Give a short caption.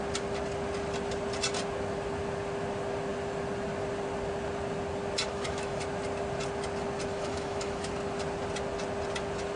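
Steady cockpit background of a Boeing 737 Classic flight simulator: a constant hum over an even rush of air noise. About half a dozen sharp, isolated clicks come through it from the pilots working switches and knobs on the panel.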